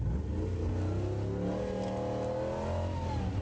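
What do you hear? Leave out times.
Truck engines revving hard under load in repeated surges, heard from inside a cab.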